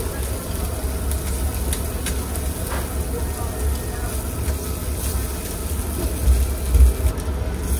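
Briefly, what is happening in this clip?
Wagyu slices sizzling on a charcoal tabletop grill's wire mesh, with a few light clicks and a couple of dull knocks from metal tongs handling the meat, over a steady low hum.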